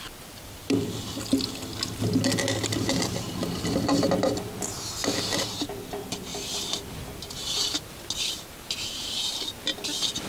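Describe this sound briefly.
Chickens clucking faintly.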